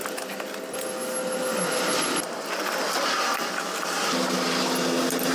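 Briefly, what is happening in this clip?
Rubber rubbing and scraping with scattered small clicks as a motorcycle inner tube is tucked by hand into the tyre on a spoked rear wheel.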